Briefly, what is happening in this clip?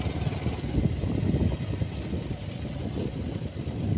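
Motorcycle engine running at low speed while riding, a steady low exhaust beat under road and wind noise.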